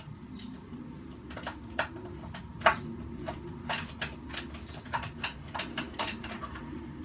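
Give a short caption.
Small clicks, taps and scrapes of a screwdriver and the plastic housing of a ceiling pull cord light switch as it is fixed in place, scattered irregularly, with a few sharper clicks.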